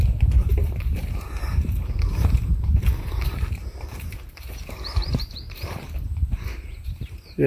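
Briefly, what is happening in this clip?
Wind buffeting the phone's microphone as a low rumble, with footsteps on a dirt track.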